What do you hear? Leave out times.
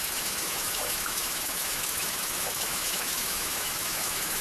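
Steady rain falling: an even, constant hiss with scattered sharper ticks of single drops striking.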